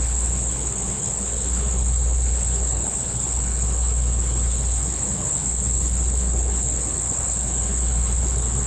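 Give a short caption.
High-pitched insects buzzing steadily in one unbroken chorus. A low, uneven rumble rises and falls underneath.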